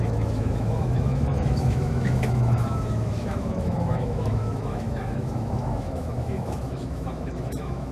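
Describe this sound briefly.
Volvo B9TL double-decker bus's 9-litre six-cylinder engine and driveline from inside the saloon, pulling hard under heavy acceleration.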